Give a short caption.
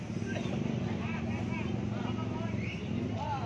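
Large tour bus diesel engine idling with a steady low hum, under the chatter of bystanders' voices.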